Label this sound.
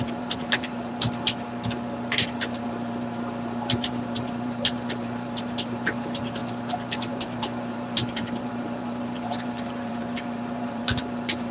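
computer keyboard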